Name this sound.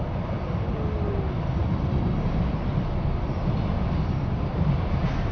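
background rumble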